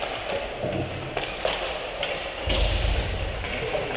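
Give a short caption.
Ice hockey play at the boards: scattered sharp clacks and knocks of sticks and puck.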